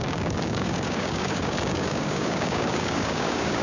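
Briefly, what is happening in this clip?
Piston aircraft engine on a test-stand trailer, fitted with a Rotec throttle-body injection unit, running a propeller.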